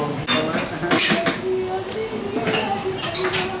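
Dishes, glasses and cutlery clinking and clattering in a bar kitchen, a few sharp clinks in short clusters, with people talking in the background.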